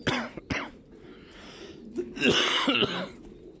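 A person coughing: two short coughs near the start, then a longer, louder cough about two and a half seconds in.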